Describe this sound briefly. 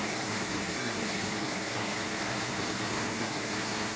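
Mountain stream cascading over boulders: a steady, even rush of white water.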